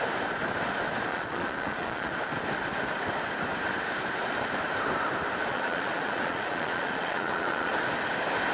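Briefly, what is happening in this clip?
Steady rush of wind and road noise on the microphone of a 2003 Yamaha YZF600R Thundercat sport motorcycle ridden at motorway speed.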